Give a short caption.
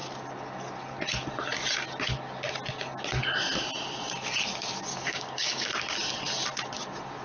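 Panini Chronicles soccer trading cards and their plastic sleeves being handled: faint, irregular rustles, slides and clicks as cards are shuffled through and slipped into sleeves, over a faint steady hum.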